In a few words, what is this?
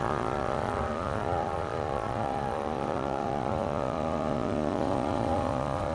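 motor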